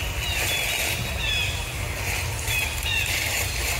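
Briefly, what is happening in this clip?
Outdoor ambience: small birds chirping repeatedly in the background over a steady low rumble.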